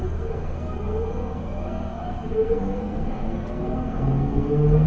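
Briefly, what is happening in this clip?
Nagoya subway 5050 series train's Hitachi GTO-VVVF inverter whining in several stepped, rising tones as the train pulls away and gathers speed, over a steady low running rumble heard from inside the car.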